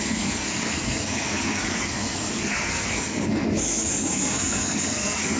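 CNC oscillating knife cutter working on corrugated cardboard: steady machine running noise as the tool head travels, with a high hiss that comes in about three and a half seconds in and holds.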